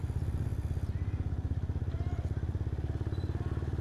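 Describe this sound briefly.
Motorcycle engine running steadily with an even, rapid putter, heard from the rider's seat.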